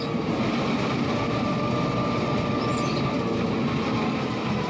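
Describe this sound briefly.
A freight train rolling along at steady speed: a continuous rumble and rush from the wheels and cars, with water sloshing in the flooded open-top gondola car just behind the locomotive. Faint wheel squeal comes through at times.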